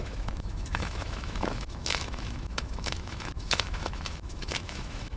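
Soft-reform chalk pieces crushed and crumbled by hand into loose chalk powder: irregular dry crunches and crackles, the loudest about two and three and a half seconds in.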